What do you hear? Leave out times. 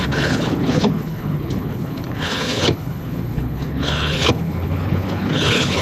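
Marina background noise.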